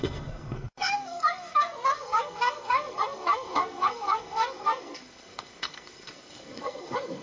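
A cat gives a rapid run of short, wavering meows, about three a second for some four seconds, then makes only faint sounds.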